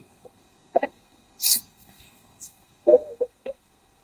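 A short spoken syllable at the start, then near quiet broken by a few faint vocal sounds: a brief hiss like a breath and a few murmured syllables near the end.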